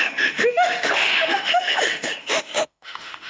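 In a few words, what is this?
laughter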